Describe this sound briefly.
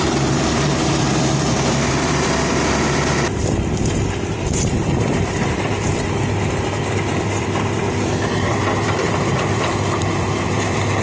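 Diesel engine of a Fiat-Allis SL11 tracked excavator running steadily at working revs while the boom and bucket move.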